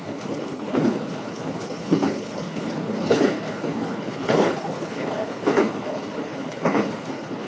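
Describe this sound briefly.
JR West 227 series electric multiple unit running at speed, heard from on board.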